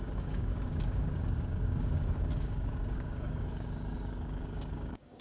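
Car driving, its engine and road rumble heard from inside the cabin as a steady low drone. It cuts off suddenly about five seconds in, leaving a quiet room.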